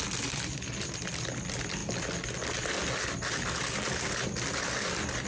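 Clear plastic protective bag around a laptop crinkling as hands handle and shift it, with a few louder rustles in the second half.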